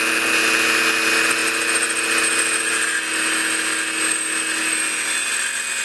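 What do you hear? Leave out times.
A Dremel rotary tool's abrasive cutoff wheel grinding through a steel rod turning in a Sherline mini lathe, with both motors running at a steady pitch.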